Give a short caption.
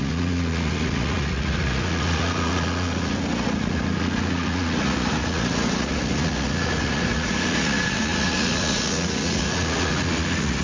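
Standing steam locomotive, the Peppercorn A1 Pacific 60163 Tornado, idling with a steady low hum under a continuous steam hiss.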